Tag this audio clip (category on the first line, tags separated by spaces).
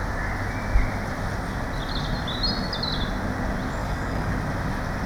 Soundscapes > Nature
sound-installation Dendrophone modified-soundscape field-recording soundscape natural-soundscape phenological-recording nature alice-holt-forest weather-data